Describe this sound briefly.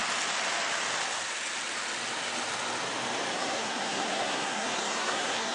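Marx 1666 toy steam locomotive running on FasTrack.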